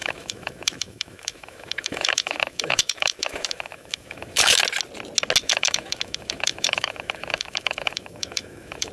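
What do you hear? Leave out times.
Mountain bike ridden over rough, rocky dirt singletrack: rapid, irregular clicks, knocks and rattles as the bike and camera are jolted by the trail surface.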